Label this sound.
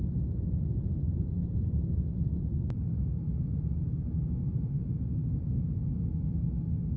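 vehicle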